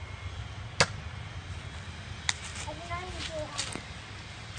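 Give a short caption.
Toy foam-dart blaster shots.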